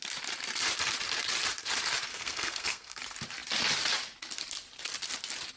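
A clear plastic zip-lock bag full of small crimp-sealed packets crinkling and rustling as it is handled, with a few louder crackles; it stops abruptly near the end.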